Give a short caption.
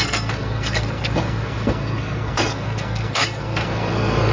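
Frick circular sawmill running while sawing red oak: a steady machine drone with a deep hum.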